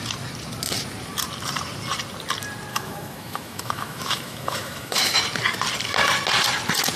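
Fingers mixing rice and curry on a stainless steel plate, with small clicks and scrapes as the fingertips and nails hit the metal. About five seconds in, a busier run of sharper clicks follows.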